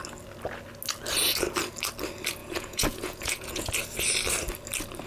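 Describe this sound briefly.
Close-miked eating by hand: wet chewing, lip smacks and squelchy clicks as fingers mix and lift soft curry and dhido to the mouth.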